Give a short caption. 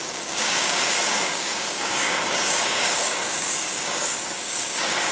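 Gas welding torch flame hissing steadily as it welds a steel frame tube with a filler rod.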